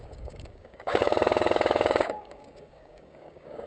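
Airsoft electric rifle firing one full-auto burst about a second long, starting about a second in: a fast, even rattle of shots over the gearbox's buzz.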